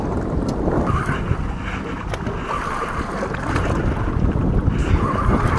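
Wind rumbling on the microphone over water slapping against a small boat's hull at sea, with a few faint clicks.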